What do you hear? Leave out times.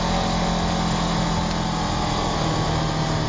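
Polaris RZR 900 side-by-side's parallel-twin engine running steadily as it drives a dirt trail, heard from inside the open cab.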